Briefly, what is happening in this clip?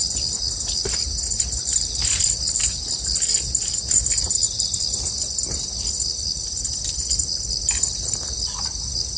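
Steady high-pitched insect chorus, a continuous fine trill of crickets, with scattered faint clicks.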